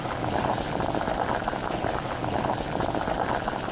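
Liquid boiling and bubbling steadily, a dense run of small irregular pops.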